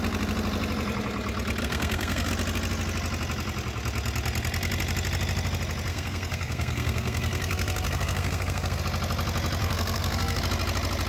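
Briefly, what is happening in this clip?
A few faint clicks.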